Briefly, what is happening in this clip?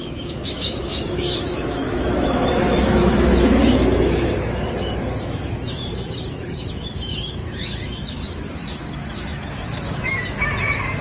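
Small birds chirping repeatedly, quick high notes.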